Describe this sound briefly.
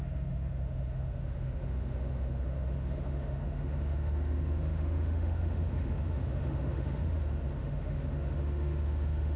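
Volvo B7TL double-decker bus's six-cylinder diesel engine heard from inside the passenger saloon, running under load as the bus drives.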